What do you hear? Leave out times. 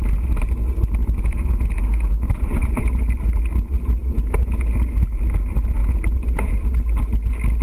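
Mountain bike ridden along a dirt and gravel trail, heard from a bike-mounted camera: a steady low rumble of tyres and wind, with scattered short rattles and knocks from bumps in the trail.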